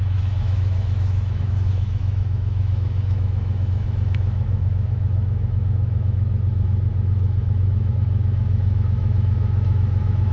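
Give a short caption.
A diesel-hauled freight train approaching and passing.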